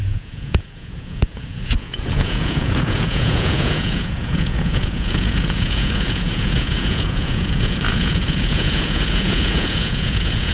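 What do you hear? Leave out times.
Jump plane's propeller engine droning steadily through the open door.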